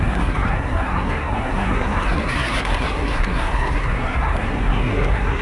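Steady outdoor urban background noise, mostly a low rumble of distant traffic, with faint crinkling of paper food wrappers being handled.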